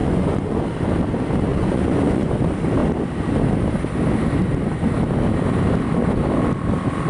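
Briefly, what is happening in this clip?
Heavy wind noise on the microphone over a BMW G 310 GS's single-cylinder engine cruising at around 60 mph.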